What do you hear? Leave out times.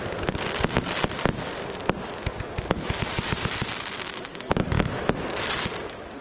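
Professional fireworks display.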